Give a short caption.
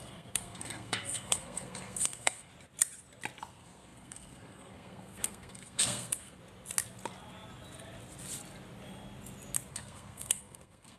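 Crisp, irregular snapping of fresh water spinach stems being broken by hand into short lengths over a metal basin, a dozen or more snaps.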